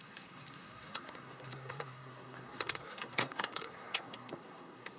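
Scattered clicks and knocks of a plastic wiring-harness connector and the car radio unit being handled, over a steady low hum. The clicks are thickest about three seconds in.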